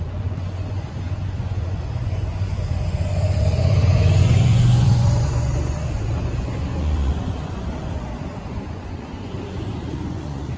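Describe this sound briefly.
Road traffic with a steady low engine rumble.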